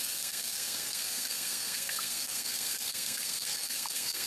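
Wire whisk stirring a honey and soy sauce mixture in a glass bowl: faint liquid swishing with light ticks of the wires against the glass, more frequent in the second half.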